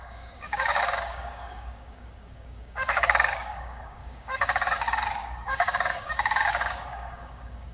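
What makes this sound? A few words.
turkey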